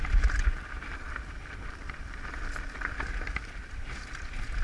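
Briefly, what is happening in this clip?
Mountain bike riding fast down a dirt trail: a continuous rumble of tyres on dirt and wind with the bike rattling, broken by a few sharp knocks over bumps.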